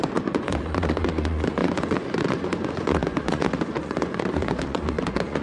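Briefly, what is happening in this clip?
Fireworks in a dense, continuous barrage of crackling and popping with repeated deep booms.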